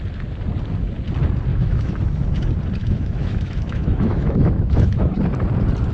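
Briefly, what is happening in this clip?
Mountain bike descending a dirt trail, heard through a helmet-mounted camera: wind buffeting the microphone and a steady rumble of tyres over the ground.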